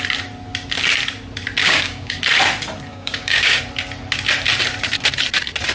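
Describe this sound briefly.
Rubber bands wound around a pit bike's rear wheel being cut through with a blade, snapping apart one after another in quick, irregular snaps, over a steady low hum.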